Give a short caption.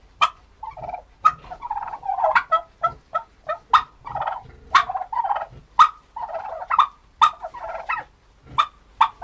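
A flock of domestic turkeys gobbling.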